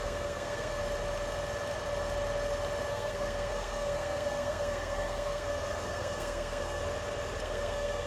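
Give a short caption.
Steady machine hum with a constant mid-pitched whine over even fan-like noise, unchanging throughout.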